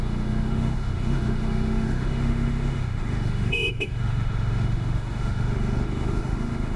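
Bajaj Dominar motorcycle engine running steadily under way on a mountain road. About three and a half seconds in, the horn gives one short toot as the bike nears a bend.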